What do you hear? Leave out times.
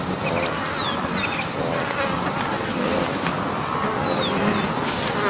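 Insects buzzing in a steady hum, with a few short, high, falling chirps scattered through it.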